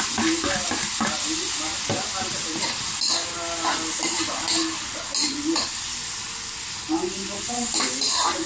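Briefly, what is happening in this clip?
Chopped tomatoes sautéing in hot oil in a wok: a loud sizzle that eases off gradually, with a spatula stirring and scraping against the pan now and then.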